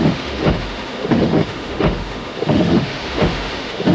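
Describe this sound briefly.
Heavy rain on a car's windshield, heard from inside the cabin.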